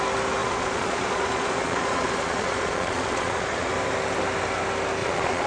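Engine of a John Deere farm tractor running steadily under load as it pulls a weight-transfer sled, a constant drone with one steady tone through it.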